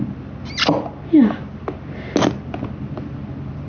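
Slime squelching as a squishy stress ball filled with slime is squeezed and the goo is pushed out of it: two short, sharp squelches about a second and a half apart.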